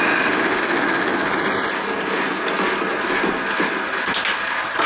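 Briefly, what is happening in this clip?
PM 1127 metal lathe running while a parting tool cuts off a turned workpiece: a steady mechanical running noise that eases off in the later part.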